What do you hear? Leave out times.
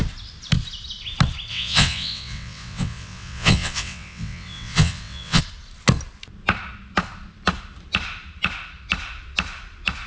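An axe chopping wood, shaping points on wooden stakes.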